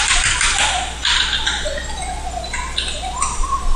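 Computer keyboard keystrokes while editing code: a quick run of faint clicks in the first second, then a few scattered quieter taps.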